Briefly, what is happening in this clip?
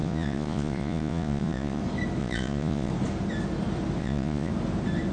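Inside the carriage of an electric passenger train running along the line: a steady low rumble of wheels on track.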